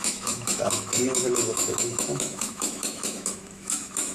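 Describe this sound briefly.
Wire whisk beating egg batter in a steel tumbler.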